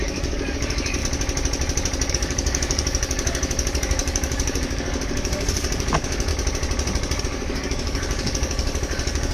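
A small engine running steadily at idle with a rapid, even pulse, and a single sharp tap about five and a half seconds in.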